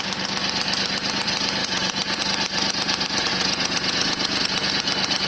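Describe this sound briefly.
Motobécane 51 VS moped's two-stroke 50 cc single-cylinder engine, freshly rebuilt, running steadily at idle.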